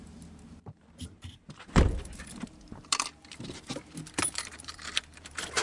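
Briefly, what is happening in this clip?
Someone getting into a car: knocks of the car door.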